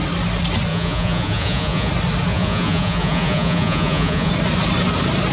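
A steady low hum with a faint high chirp repeating about once a second.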